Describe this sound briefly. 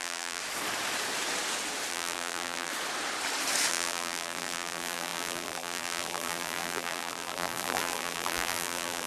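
Steady wash of lake water against a rocky shore, swelling a little now and then.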